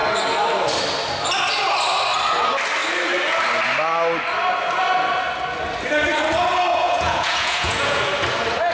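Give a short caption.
A basketball being dribbled and bounced on an indoor court during live play, with voices calling out, all echoing in a large sports hall.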